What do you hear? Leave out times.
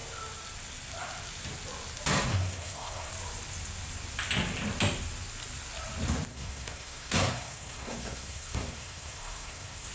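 Shredded chicken strips frying in butter in a nonstick frying pan, a steady sizzle, while a wooden spatula stirs them, scraping and knocking against the pan now and then.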